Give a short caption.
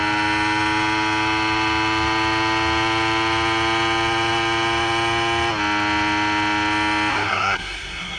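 Yamaha R1's crossplane inline-four at full throttle, its pitch climbing steadily through the gears, with four quick upshifts that each drop the pitch.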